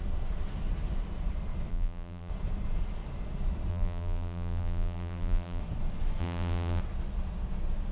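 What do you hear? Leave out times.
Steady low drone inside a MAN NL243 CNG low-floor city bus under way: its compressed-natural-gas engine and drivetrain running, with road and tyre noise.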